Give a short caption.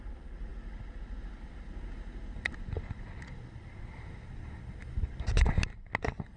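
Bass boat's outboard motor running at low speed under way, a steady low rumble with water and hull noise.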